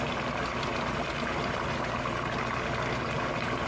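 Ground beef cooking in a pot on the stove, sizzling steadily with fine crackles, as canned tomato sauce is poured over it.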